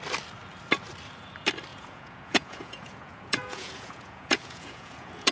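A short-handled metal digging tool chopping into hard, dry soil, about one sharp strike a second, with one quick double hit near the start. One strike partway through rings briefly.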